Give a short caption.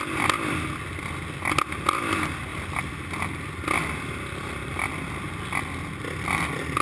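Four-stroke racing quad engines.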